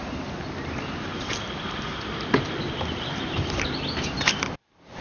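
Footsteps walking up a brick path and onto a wooden porch: a few light scuffs and clicks over steady outdoor background noise. The sound drops out to silence for a moment near the end.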